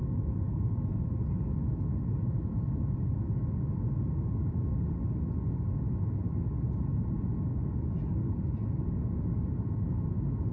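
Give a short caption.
Steady roar of a Boeing 737 MAX 8's CFM LEAP-1B turbofan engines at climb power, heard from inside the cabin over the wing.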